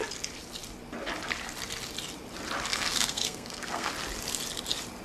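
A bare hand squishing and kneading soft cooked rice into an oily mustard-seed masala in a pan: soft, irregular wet squelching and rustling.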